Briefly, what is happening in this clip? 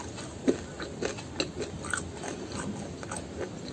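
A person chewing fried muli ki kachori (radish-stuffed fried pastry), giving irregular crisp crunches and mouth clicks.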